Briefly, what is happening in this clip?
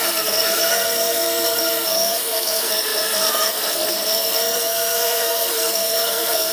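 Handheld rotary tool whining steadily as its small bit grinds and finishes a carved silver ring, the pitch sagging briefly now and then as the bit is pressed into the metal.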